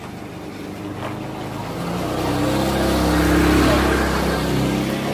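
A motor vehicle's engine drawing near, growing steadily louder to a peak about three and a half seconds in and staying loud, its pitch shifting as it goes.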